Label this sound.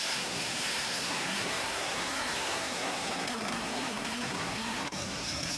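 jet engine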